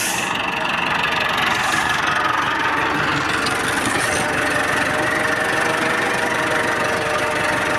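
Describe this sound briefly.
Massey Ferguson 385 tractor's four-cylinder diesel engine running steadily, heard close up from the driver's seat.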